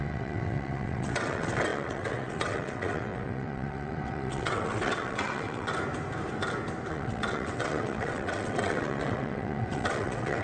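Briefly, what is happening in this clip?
Conveyor weight-sorting machine running, its belts giving a steady whine under frequent irregular clicking and clacking from the mechanism as items are weighed and sorted.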